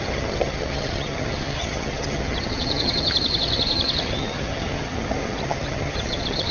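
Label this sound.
animal call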